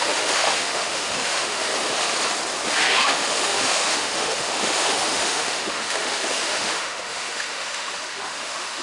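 River water rushing and splashing around Asian elephants wading through the shallows, with a louder splash about three seconds in; it fades out near the end.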